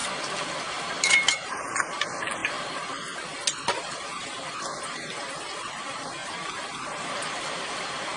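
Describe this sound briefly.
A few sharp clinks of ceramic bowls.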